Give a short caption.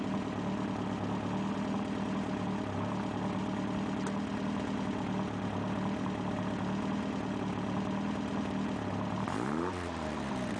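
Marlin Roadster's engine running through its twin-tailpipe exhaust.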